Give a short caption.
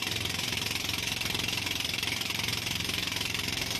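Motorboat engine running steadily at speed while towing, with a constant rush of water and spray.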